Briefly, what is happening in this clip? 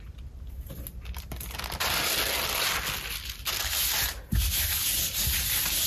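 A sheet of thin tissue paper rustling and crinkling as it is handled, laid over a gel printing plate and rubbed down by hand.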